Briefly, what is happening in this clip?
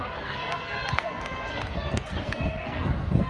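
Several people's overlapping voices calling out and chattering at once, none clear enough to make out as words, with a few sharp clicks among them.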